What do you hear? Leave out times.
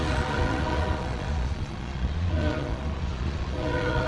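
Lead locomotive's multi-chime air horn on a Union Pacific freight train, a GE AC45CCTE GEVO, sounding a string of long blasts with a few short ones between, the pattern blown for grade crossings. The train's steady low rumble runs underneath.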